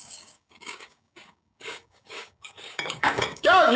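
A person biting and chewing food close to the microphone, heard as scattered faint short clicks and crunches. A loud voice comes in near the end.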